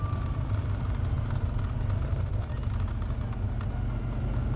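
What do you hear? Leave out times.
Engine of a side-by-side off-road vehicle (UTV) running under way.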